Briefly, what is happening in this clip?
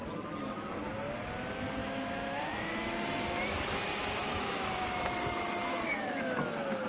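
Electric motor and propeller of a radio-controlled F4U Corsair model running on the ground, its whine rising and falling in pitch several times.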